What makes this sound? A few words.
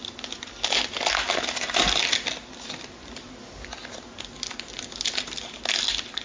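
card pack wrapper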